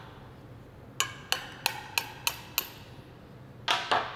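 Hammer striking metal, each blow sharp with a short metallic ring: one blow, then a run of six at about three a second, then two more close together near the end.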